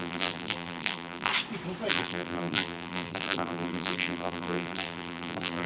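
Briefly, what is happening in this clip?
Steel bricklaying trowel clinking and scraping against mortar and bricks while bricks are laid.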